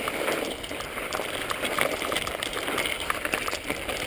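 Mountain bike riding over snowy, rocky singletrack, heard close up from the bike: a steady hiss of tyres on snow mixed with a rattle of many small clicks and knocks from the bike jolting over the trail.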